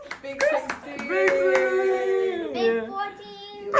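A few people clapping, with voices holding long notes over the claps, as a birthday girl finishes blowing out her cake candles. The claps fade out about two seconds in, and the voices slide down and trail off near the end.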